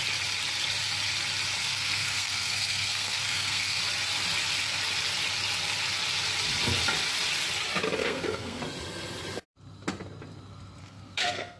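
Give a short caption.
Mussels and clams sizzling in hot olive oil in an aluminium pan.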